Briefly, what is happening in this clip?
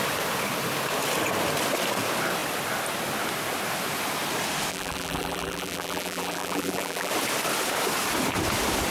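River water rushing over rocks.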